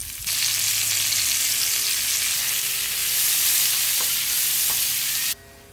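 Sliced onions hitting a hot pan and sizzling loudly, tossed with tongs that give a couple of faint clicks; the sizzle starts about half a second in and cuts off suddenly near the end.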